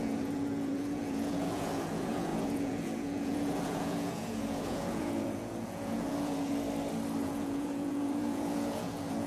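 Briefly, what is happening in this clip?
Upright vacuum cleaner running steadily: a motor hum with one strong steady tone under a rush of air.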